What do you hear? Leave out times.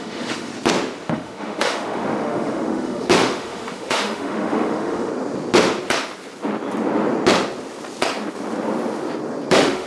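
Aerial fireworks.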